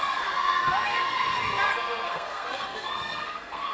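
Voices from the crowd around the mat shouting and calling out, a long held call over the first second and a half, then shorter calls over low crowd chatter.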